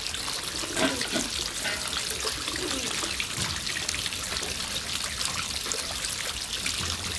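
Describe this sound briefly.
A pot of meat-stuffed bamboo shoot rolls simmering in broth: a steady bubbling, watery hiss.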